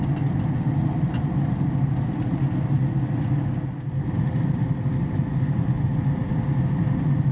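Traeger wood-pellet grill running with its lid open: a steady low rumble from the fan and firepot, with a faint constant hum.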